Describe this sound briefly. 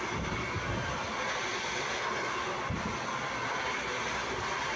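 Handheld hair dryer blowing steadily.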